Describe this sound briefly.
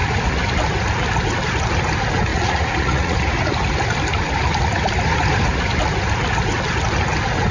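A shallow rocky stream rushing and gurgling over boulders, a steady sound of flowing water.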